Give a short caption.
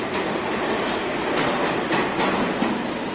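New York City R46 subway train running out of the station past the platform, wheels clicking over the rail joints.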